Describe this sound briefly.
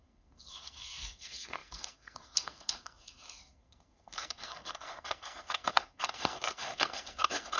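White paper rustling as sheets are picked up and handled.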